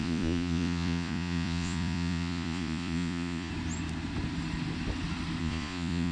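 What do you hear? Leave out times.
Kubota combine harvester's engine running steadily under load, a continuous low hum that swells and eases slightly.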